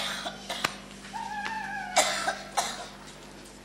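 A person coughing in several harsh bursts, the loudest two about half a second apart midway, with a drawn-out high tone just before them.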